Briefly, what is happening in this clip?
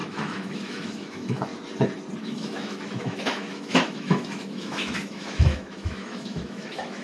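Light clinks and taps of training chopsticks and fingers on a plate during a toddler's meal, scattered irregularly.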